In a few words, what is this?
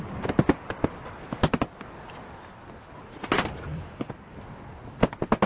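car parts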